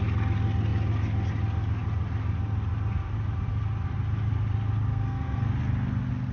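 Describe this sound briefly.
A freight train's diesel locomotive engine drones steadily and slowly fades as the train goes by. After a sudden cut, a distant approaching CP SD70ACU diesel locomotive sounds its multi-note air horn.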